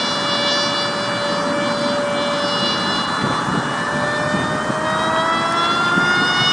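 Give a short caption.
Electric motor of a small radio-controlled F-15K model jet whining steadily in flight.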